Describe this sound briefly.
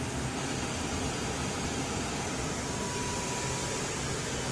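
Steady air-handling and equipment noise in a business jet's cockpit, an even whooshing hum from cooling fans and running machinery.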